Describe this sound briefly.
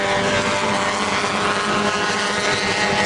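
Several circuit-racing saloon cars' engines running hard together, their notes overlapping.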